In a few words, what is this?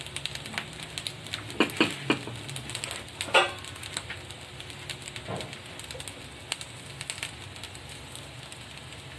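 sizzling plate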